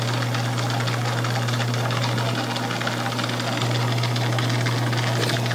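Aquarium pump humming steadily in a low, even tone under a constant hiss, with a couple of light taps just before the end.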